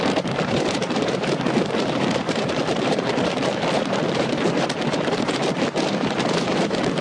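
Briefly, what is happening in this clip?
Steady wind rush on the camera microphone while riding a 2010 Ducati Multistrada at about 50 mph, mixed with the motorcycle's running and road noise.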